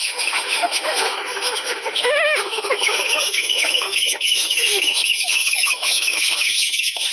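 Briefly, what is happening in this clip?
Eurasian spoonbills calling at a colony: a dense, continuous chatter of high, raspy calls.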